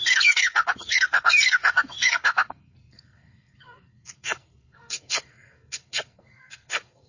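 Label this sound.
francolin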